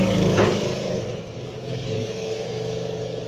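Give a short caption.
A cleaver chopping duck pieces on a wooden chopping block.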